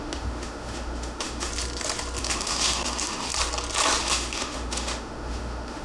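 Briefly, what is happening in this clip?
Foil-wrapped trading card packs and their cardboard box crinkling and rustling as gloved hands handle them, with a few sharp taps and clicks.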